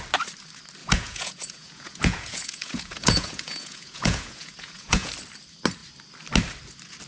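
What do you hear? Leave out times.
A knife chopping at a plant stem.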